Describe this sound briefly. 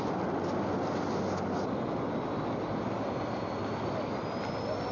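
Radio-controlled A-10 Thunderbolt II model jet's twin engines spooling up for its takeoff run.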